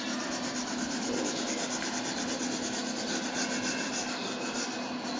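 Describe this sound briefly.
Colour pencil shading on paper.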